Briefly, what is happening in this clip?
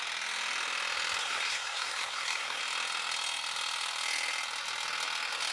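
Cordless impact wrench hammering steadily on a bolt of a center-pivot pipe valve flange.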